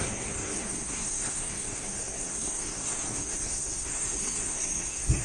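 Steady high-pitched chorus of insects, with a few faint rustles near the start.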